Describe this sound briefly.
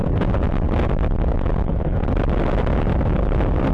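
Loud, steady rush of wind on the microphone and the rumble of a Vekoma roller coaster train running at speed through banked turns.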